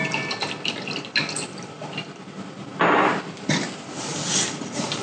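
Olive oil pouring and dripping from a bottle onto raw rabbit meat in a stainless steel bowl, opening with a brief ring from the metal bowl. About two and a half seconds in comes a short, louder squishy rustle as hands start rubbing the oil into the meat in the bowl.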